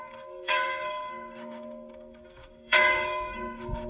Carreira de S.Francisco 7O5O-16O Montemor-o-Novo - Campanário
Montemor-o-Novo, Portugal, June 2014